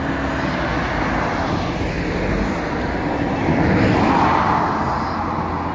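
Road traffic noise, with a passing vehicle swelling to its loudest about four seconds in, then fading.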